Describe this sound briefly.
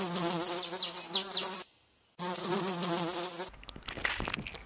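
Fly buzzing in three bursts with short breaks between them, its pitch wobbling.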